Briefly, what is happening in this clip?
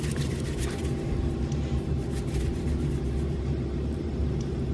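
Steady low machine hum with several constant tones.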